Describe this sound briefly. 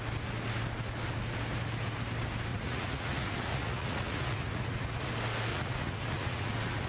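Road vehicle cruising at steady speed: a constant low engine hum under loud wind rushing over the camera microphone.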